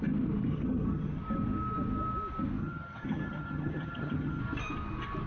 an improvised sound installation, Toulouse, France - An improvised sound installation of an artist in this wasteland
I was walking in this waste ground, and I met a sound installation with people talking and sharing this beautiful listening experience. During an exhibition outdoor #Creve Hivernale#
21 December 2017, 21:19